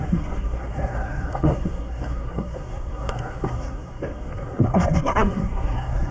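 Wind on the microphone and sea water lapping against a small inflatable boat, with a few sharp knocks and clicks scattered through, the strongest a cluster about five seconds in.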